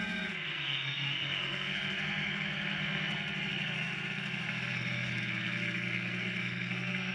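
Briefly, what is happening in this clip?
Quadcopter drone's electric motors and propellers whining steadily, heard close up from the drone's own camera.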